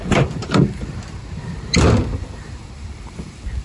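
A 2011 Chevrolet Silverado 2500 HD pickup tailgate being opened. The handle latch gives two short clicks in the first second, then there is one loud clunk about two seconds in as the tailgate drops open.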